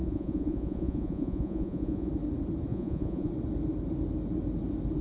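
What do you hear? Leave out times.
Steady low rumble of a Boeing 737-700's CFM56-7B jet engines and the rushing air, heard inside the passenger cabin in flight.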